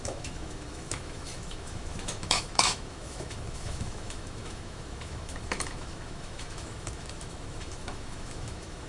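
Room noise in a classroom: a steady low hum with a few sharp clicks or clatters, two close together about two and a half seconds in and another about five and a half seconds in.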